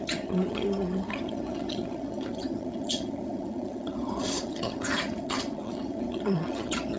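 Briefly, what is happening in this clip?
Close-miked chewing and wet mouth sounds as braised oxtail meat is eaten off the bone, scattered smacks and clicks over a steady low hum.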